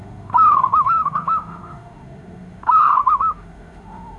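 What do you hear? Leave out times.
Zebra dove (perkutut) singing.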